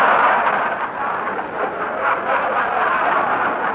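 A large live studio audience laughing, loudest at the start and slowly subsiding, heard through an old broadcast recording with a narrow frequency range.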